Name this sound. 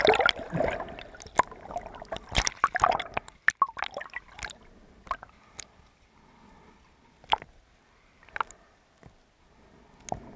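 water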